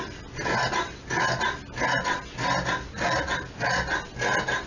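Large tailor's shears cutting through several folded layers of fabric on a table, closing in a steady run of crunchy snips about every half second or so.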